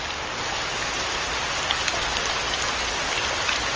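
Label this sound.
rain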